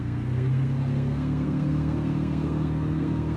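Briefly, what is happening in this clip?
Quad bike engine running under way.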